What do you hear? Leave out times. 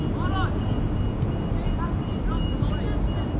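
Outdoor ambience at a football pitch: a steady low rumble of city noise or wind, with distant voices of young players and a few short, faint high chirps.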